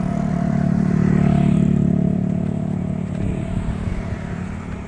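A motorcycle passing close by, its engine getting louder to a peak about two seconds in and then fading away.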